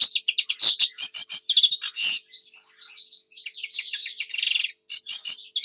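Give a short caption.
Sedge warbler singing.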